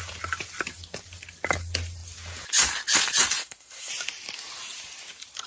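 Crunching and light clicks and knocks of split firewood being handled at the log pile, with a louder spell of crunching about three seconds in. A low steady hum runs under the first half and stops about two and a half seconds in.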